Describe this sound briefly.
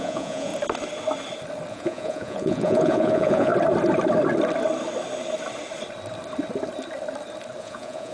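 Scuba diver breathing through a regulator underwater: a hissing inhale.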